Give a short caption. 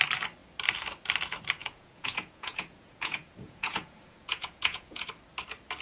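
Fast typing on a Dolch PAC keyboard with clicky Cherry MX vintage blue switches.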